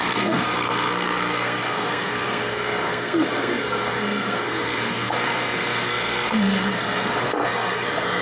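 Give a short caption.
Corded electric hair clippers fitted with a number-three guard running with a steady buzz while cutting the sides of a mannequin head, taking the fade a guard lower to blend it.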